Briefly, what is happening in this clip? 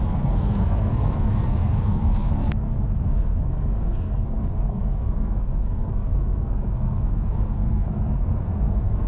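Steady low road and engine rumble heard inside a moving car's cabin.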